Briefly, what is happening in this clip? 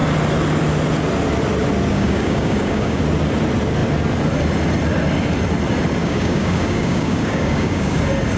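Class 43 HST diesel power car engines running under power as the train pulls out, with the Mk3 coaches rumbling past over the track.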